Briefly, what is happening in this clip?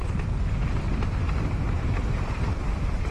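Wind rushing over the microphone during a fast downhill mountain bike run, with the tyres and bike clattering over rough trail in scattered knocks.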